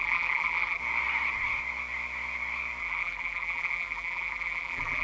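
A steady animal chorus: an even, continuous high-pitched din of many calls blended together, which drops away near the end.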